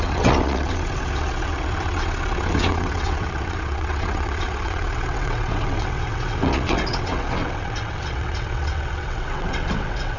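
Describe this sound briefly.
An engine running steadily at a low idle, with short scattered clicks and knocks over it.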